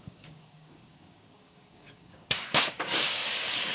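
Two sharp metallic clanks about two and a half seconds in, then a loud rush of air that slowly fades. This is a railway car's air brake hoses parting from the locomotive's as the train is uncoupled, and the brake line vents.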